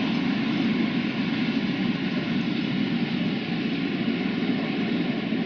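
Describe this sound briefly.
Freight train of hopper wagons rolling away over the track: a steady rumble of steel wheels on the rails.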